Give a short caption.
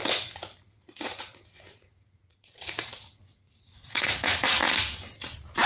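Packing tape being pulled off the roll in a series of short, loud rips, with pauses between them, while a parcel is taped up.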